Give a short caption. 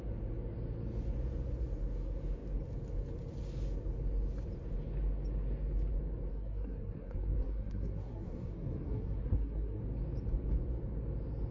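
Steady low rumble of a car driving at road speed: tyre, road and engine noise.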